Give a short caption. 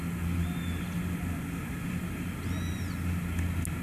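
Alsthom diesel railcar approaching slowly, its engine giving a steady low drone.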